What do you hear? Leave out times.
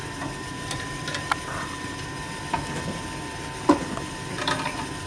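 Hand tools clicking and tapping on metal as a generator is fitted and tightened on a Harley-Davidson WL motorcycle.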